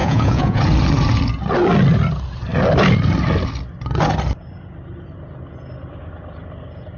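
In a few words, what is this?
diesel locomotive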